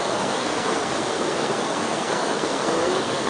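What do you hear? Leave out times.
Steady rushing noise throughout.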